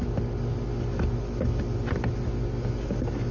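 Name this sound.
spoon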